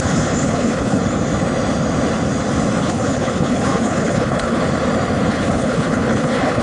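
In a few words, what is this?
roar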